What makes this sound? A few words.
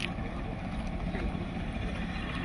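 vehicle engine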